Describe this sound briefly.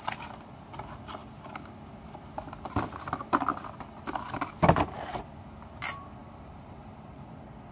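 Metal hand tools and parts clinking and clattering as they are picked up and set down on a concrete floor.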